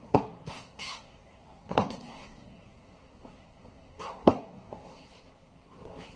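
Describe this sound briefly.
Padded boffer swords smacking against round shields and each other.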